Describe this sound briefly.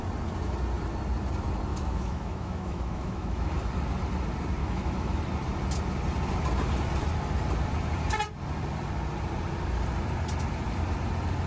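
Intercity bus engine and road noise heard from inside the cabin.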